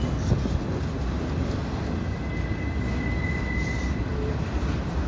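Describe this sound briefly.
CSX freight train cars rolling past close by on street-running track: a steady low rumble of wheels on rail.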